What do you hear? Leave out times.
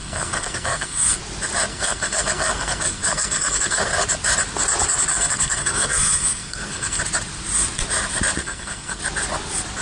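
Black ink pen scratching on paper in faint, quick scribbling and hatching strokes that come in irregular flurries with short pauses between.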